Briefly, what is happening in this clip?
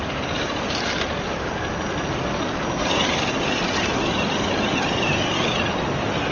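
Electric motor and gearbox of a Gmade GS02F Buffalo TS 1/10-scale RC crawler whining as it crawls over rock, the whine wavering up and down with the throttle, with a few sharp knocks.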